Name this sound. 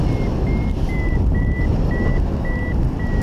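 variometer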